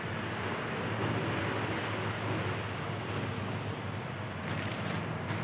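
Insects trilling on one steady high-pitched note over a low steady rumble, with a brief hiss about four and a half seconds in.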